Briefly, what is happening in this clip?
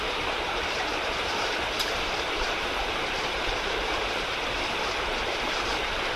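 Steady rush of flowing river water.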